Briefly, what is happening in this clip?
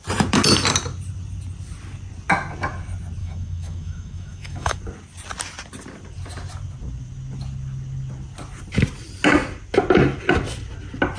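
Plastic coolant-filling funnel kit being fitted to a radiator filler neck.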